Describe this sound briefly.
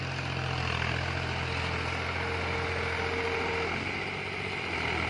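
Diesel engines of a Belarus 510 and an Al-Ghazi farm tractor running under load as the tractors push soil with their blades.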